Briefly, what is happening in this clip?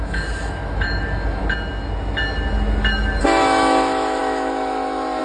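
Norfolk Southern EMD SD70ACe locomotive sounding its air horn for a grade crossing in the long, long, short, long pattern, the last blast the longest, over the low rumble of the approaching diesel train. The horn cuts off as the locomotive passes, and the rumble drops away.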